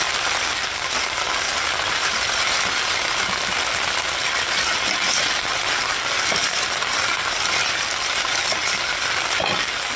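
Rain falling steadily, an even hiss, with a few scattered knocks, the loudest about nine seconds in.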